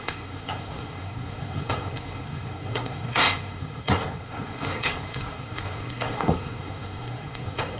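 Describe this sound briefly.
Split logs and pine cones burning in a wood stove, crackling with scattered sharp pops.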